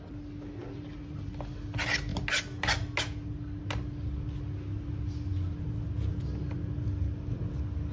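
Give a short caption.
Knife paring the skin off a pineapple.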